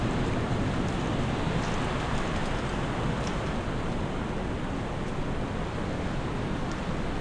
Winter Evening Wind (02.01.21)
9:20 p.m. on 2/2/21 in Huntington, NY. Recorded with a Sound Devices Mix Pre-3 and an Audio-Technica BP4025 microphone (with a Rode Blimp Windshield). The file can be looped.
frost, snow, ice, Wind, evening, winter, cold